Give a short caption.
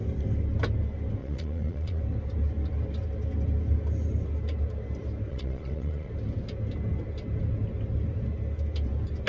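Combine harvester running, heard from inside its cab: a steady low engine drone with light clicks.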